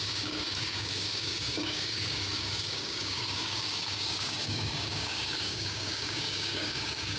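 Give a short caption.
Marinated chicken pieces sizzling in hot oil in a kadai on a low flame, with scattered scrapes and taps of a spatula turning them.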